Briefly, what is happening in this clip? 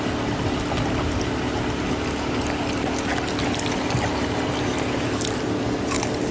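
Young Jindo dog eating boiled pork from a hand and a bowl.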